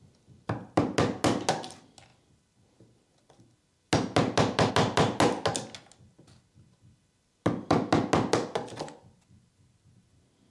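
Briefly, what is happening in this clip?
Hand tools working wood.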